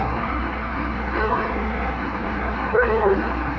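Steady low hum of a running generator that powers the cabin's lights and coffee maker, with faint voices over it twice.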